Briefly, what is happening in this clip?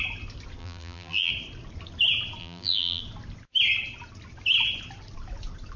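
Brazilian tanager calling.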